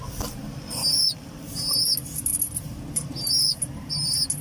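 Pigeon squabs peeping: four short, high-pitched peeps about a second apart, over a low steady hum.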